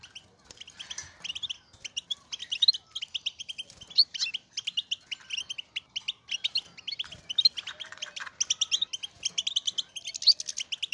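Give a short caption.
European goldfinch twittering: a fast, continuous stream of short, bright chirps and calls. These are the contact calls goldfinches use to call to one another and announce where they are.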